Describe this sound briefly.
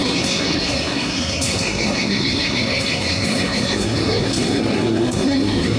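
Outdoor ambience of insects chirping: rapid, evenly repeated high chirps over a faint low hum, with a few faint clicks.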